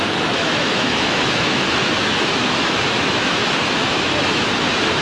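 Whitewater of a fast mountain river rushing over boulders: a loud, steady, unbroken rush.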